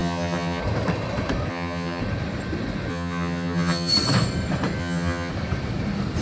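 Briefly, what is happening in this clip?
Freight train boxcars and tank cars rolling past close by: a steady rumble of steel wheels on rail with clicks over the joints.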